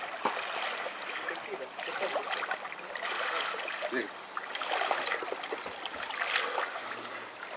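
Lake water splashing and swishing under a swimmer's breaststroke, in uneven strokes.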